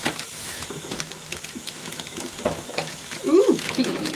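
Gift-wrapping paper and a paper gift bag rustling and crinkling in irregular small crackles as presents are handled and opened, with a brief vocal sound about three and a half seconds in.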